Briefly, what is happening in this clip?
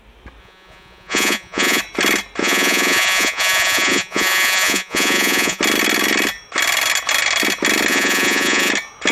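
Small nitro glow engine of a Hot Bodies Lightning GT radio-controlled car being started: a dozen or so short bursts of cranking and firing.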